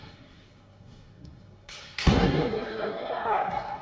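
Naginata and shinai in a bout: a light knock just before two seconds in, then a loud crack with a foot stamp on the wooden floor as a strike lands, followed by a long shouted kiai of about a second and a half.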